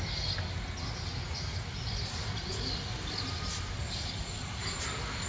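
Steady low background rumble, with a few faint short clicks and rustles around the middle.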